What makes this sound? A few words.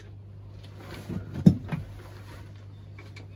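metal parts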